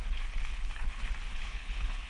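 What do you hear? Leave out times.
Wind buffeting the microphone of a camera mounted on a mountain bike while riding, as a heavy, gusting rumble. Under it, the tyres roll and rattle over a dirt trail with small knocks.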